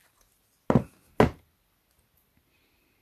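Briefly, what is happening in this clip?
Handling noise from a phone and its cardboard box being moved in the hands.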